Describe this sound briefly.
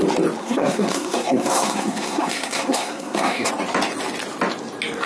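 Potato chips being crunched and chewed by several people, a run of scattered sharp crackles and crunches, with light clinks of fingers and chips against steel plates.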